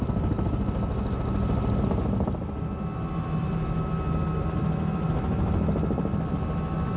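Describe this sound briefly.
Small helicopter's engine and rotor heard from inside the cabin on the approach to land: a steady, dense drone of rotor beats with a thin high engine whine.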